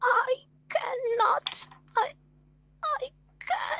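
A person's voice making a run of about six short wordless wailing, moaning cries: frustrated whining at not being able to do something.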